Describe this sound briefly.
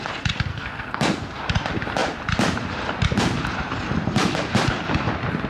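Aerial fireworks display.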